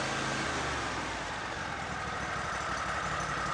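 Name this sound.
small engine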